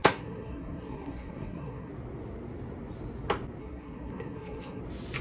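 Typing on a computer keyboard: quick key clicks starting about four seconds in and getting busier toward the end, after two single sharp clicks earlier on, over a low steady hum.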